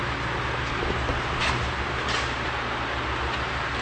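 Steady low hum with an even background hiss, and a couple of faint brief scuffs about midway through.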